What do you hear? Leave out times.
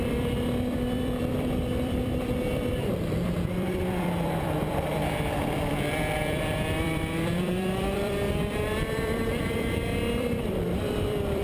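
BMB KF2 125 cc two-stroke kart engine at racing speed, heard onboard. Its pitch climbs steadily along the straights and falls off quickly a few times as the kart slows for corners.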